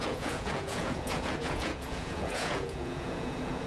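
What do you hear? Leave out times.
A dog sniffing and nosing at a shaggy rug: runs of short, quick sniffs with rustling, in irregular clusters.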